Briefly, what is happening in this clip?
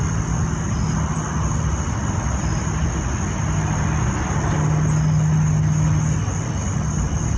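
Crickets chirping in a steady, fast, even trill over a low, continuous rumble.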